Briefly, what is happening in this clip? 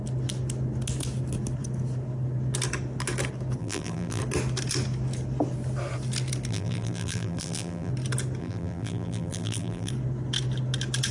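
Plastic Lego Technic pieces clicking and snapping as they are handled and fitted together by hand.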